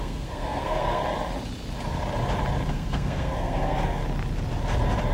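Steady low rumble of an ambulance on the move, with a noisy mid-range layer that swells and dips every second or so.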